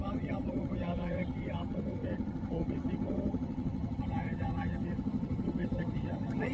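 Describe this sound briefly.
An engine idling close by: a steady, rapid low throb. Faint voices talk over it.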